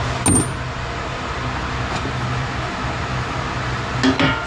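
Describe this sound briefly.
Electric motor of an old Craftsman wood lathe humming steadily.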